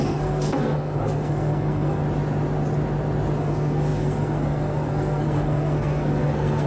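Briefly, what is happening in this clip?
Class 455 electric train standing at a platform.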